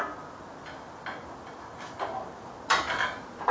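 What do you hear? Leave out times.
Steel on steel: a slung structural steel piece knocking and clanking against the frame's steel plates as it is worked into the connection by hand.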